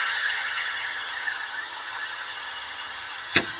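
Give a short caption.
Cordless drill running steadily with a high whine as its bit cuts a hole through a sheet-metal exhaust vent pipe.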